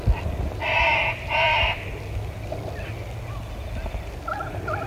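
Waterbirds calling from the pond: a pair of short notes, then two louder, longer calls about a second in, and another pair of short notes near the end, over a low rumble.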